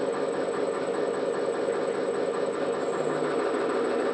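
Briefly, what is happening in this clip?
ST05G-CNC gamma-type Stirling engine running on a dynamometer test stand: a steady, rapid mechanical clatter from the running engine, getting gradually louder, with a steady high-pitched whine alongside.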